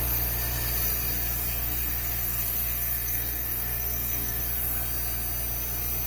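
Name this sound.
bench grinder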